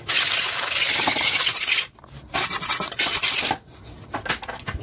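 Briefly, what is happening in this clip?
Rapid back-and-forth abrasive rubbing strokes of a surface being smoothed by hand.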